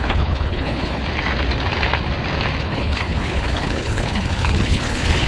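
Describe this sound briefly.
Steady crunching and crackling on a loose dirt and gravel hill trail, with wind rumbling on the microphone.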